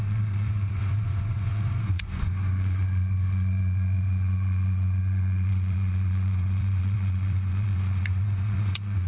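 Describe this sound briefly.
Suzuki Hayabusa's inline-four engine running at a steady cruise, with wind rush on the bike.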